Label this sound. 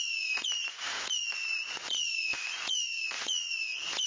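fireworks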